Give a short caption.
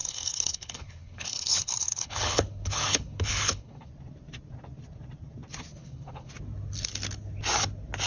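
Close-up journaling sounds of sticker paper being handled: short scratchy strokes as stickers are peeled, rubbed down and cut with a pen-style craft knife along a ruler, with paper rustling in between.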